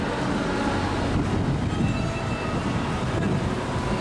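Steady low mechanical rumble from docked cruise ships' machinery and ventilation, with no clear breaks.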